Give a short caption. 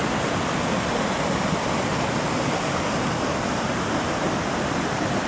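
Vsetínská Bečva river water pouring over a weir into churning whitewater: a loud, steady rush.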